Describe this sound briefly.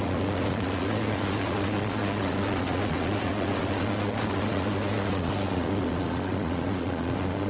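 Boat's motor running steadily with a deep, even hum. Wind and water hiss swells at times.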